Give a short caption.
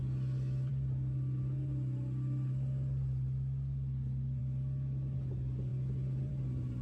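Caterpillar 320 GC excavator's diesel engine running steadily, heard from the cab, while the bucket digs and lifts wet soil out of a trench.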